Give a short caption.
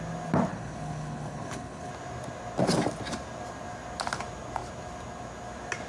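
Scattered clicks and knocks of a Panasonic Toughbook CF-29 rugged laptop's plastic and metal parts being handled: a side module pulled out, a side compartment opened and the machine turned over. About eight separate knocks.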